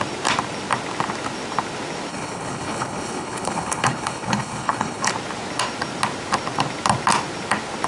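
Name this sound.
lock pick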